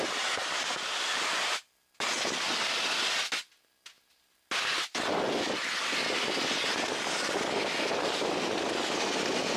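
Loud, crackling wind blast buffeting through the Long-EZ's cockpit while its canopy is open in flight at about 150 mph. The sound cuts out briefly twice in the first half.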